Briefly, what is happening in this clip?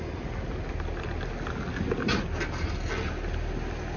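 Jeep Wrangler engine running low and steady as it crawls slowly down a sandstone ledge.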